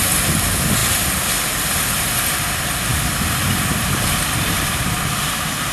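Heavy diesel cane machinery rumbling steadily at a distance, with wind buffeting the microphone.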